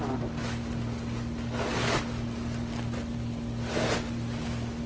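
Towels and bedding rustling in short swishes, about two seconds apart, as a hand moves them, over a steady low hum.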